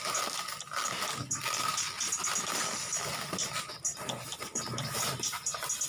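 Thin plastic bag rustling and crinkling while a styrofoam box is worked up and out of it, the foam rubbing against the plastic.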